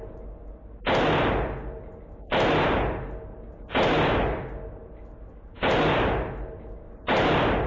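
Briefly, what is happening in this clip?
Great Lakes Firearms GL-15 AR pistol in .223 Wylde (7.5-inch barrel, muzzle brake) fired semi-automatically in an indoor range.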